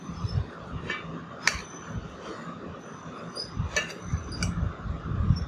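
A metal spoon clinking against a plate as boiled green chillies are spooned onto it: about four sharp, separate clinks with soft handling sounds between them.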